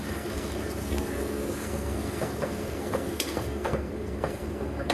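Coconut milk being poured into a pressure cooker of rice, a steady liquid pour and splash, with a few sharp clinks of a steel ladle against the pot as it is stirred.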